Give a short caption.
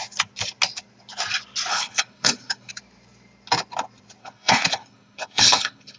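Irregular plastic clicks, scrapes and snaps as a plastic opening tool is worked along the seam of a Toshiba Satellite C850 laptop's bottom case, prying its clips loose.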